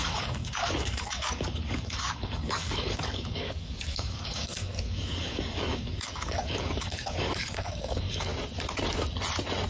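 Close-up chewing of powdery ice: a steady, irregular run of soft crunches, several a second.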